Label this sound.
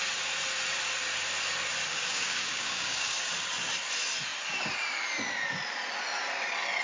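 circular saw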